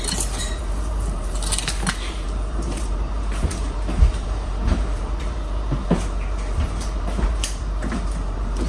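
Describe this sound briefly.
Occasional light clinks and taps of kitchen utensils and dishes over a steady low hum.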